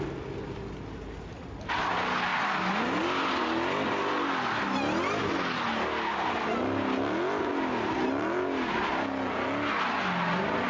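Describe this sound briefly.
Dodge Charger's V8 doing donuts.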